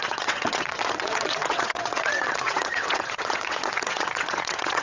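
Crowd applauding steadily, with a few voices calling out and cheering over the clapping.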